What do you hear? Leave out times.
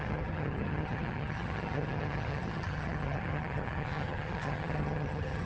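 Wind rushing over a bike-mounted GoPro's microphone at race speed: a steady, loud low rumble that holds without a break.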